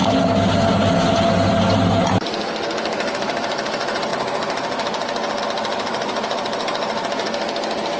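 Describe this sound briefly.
Electric meat grinder motor running with a steady hum while minced meat is extruded.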